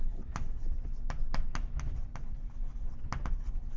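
Chalk writing on a blackboard: an irregular run of sharp taps and short scratches as a word is written out.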